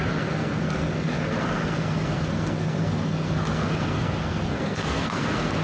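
Badminton rally: sharp cracks of rackets striking the shuttlecock, a few seconds apart, the loudest about five seconds in, over a steady low hum.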